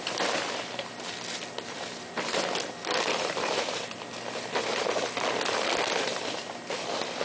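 Plastic sack crinkling and rustling in irregular bursts while handfuls of worm castings are scooped out of it by hand.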